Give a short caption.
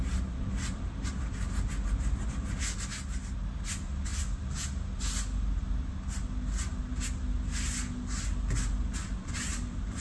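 Silicone pastry brush stroking olive oil over rolled-out bread dough.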